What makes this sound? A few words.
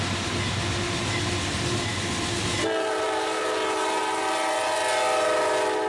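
train horn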